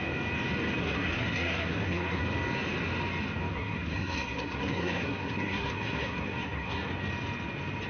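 Union Pacific intermodal freight train rolling slowly as it slows toward a stop: a steady low rumble with thin, steady high tones over it and a few faint clicks.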